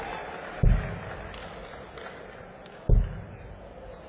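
Two steel-tip darts striking a Unicorn Eclipse Pro bristle dartboard, each landing as a sharp thud about two and a quarter seconds apart, picked up close by the board microphone.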